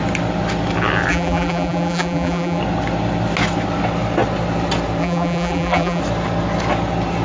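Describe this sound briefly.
Plastic blister packaging and cardboard being handled as a marker is worked loose from a coloring book's package.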